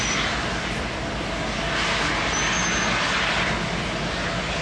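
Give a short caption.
A lash-up of Union Pacific diesel-electric locomotives running as they move slowly past, a steady low diesel rumble.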